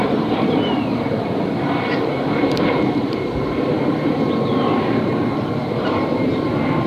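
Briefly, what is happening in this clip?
MD 520N NOTAR police helicopter flying overhead.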